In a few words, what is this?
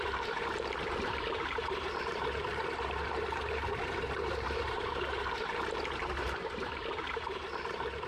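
stream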